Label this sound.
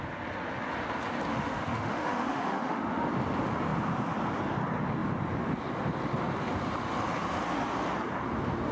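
road traffic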